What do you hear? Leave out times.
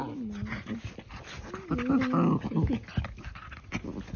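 Miniature dachshund grumbling and growling in play while wrestling with a person's hand, with panting and paws scrabbling on a blanket.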